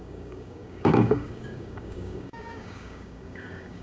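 A single sharp clink of a mug or kitchenware being knocked or set down, about a second in, with a short ring-out, followed by a few faint small knocks.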